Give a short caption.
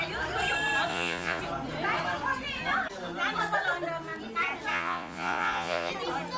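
Several voices talking over one another at once: lively overlapping chatter.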